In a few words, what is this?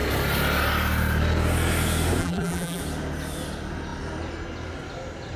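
vehicle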